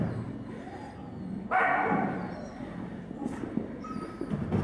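A dog barks once, loudly, about two seconds in, the bark ringing on in the hall's echo, and barks again right at the end.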